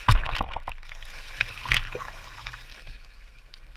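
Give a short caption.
Small lake waves sloshing and splashing against a waterproof camera held at the water's surface, washing over the lens in irregular surges with a gurgling wash between them.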